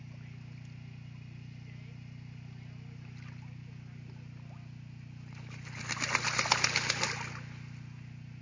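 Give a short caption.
Domestic ducks bathing in a plastic kiddie pool fed by a garden hose: water trickling and splashing.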